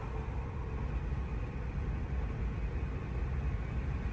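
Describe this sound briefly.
Car driving on a highway, heard from inside the cabin: a steady low rumble of tyre and engine noise.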